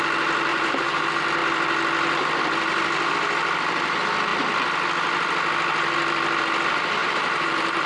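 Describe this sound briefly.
Backhoe loader's engine running steadily with an even, unchanging pitch.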